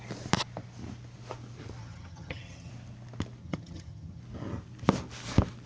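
Handling noise from a phone being moved about at close range: a series of scattered knocks and bumps, the loudest two near the end, over a steady low hum.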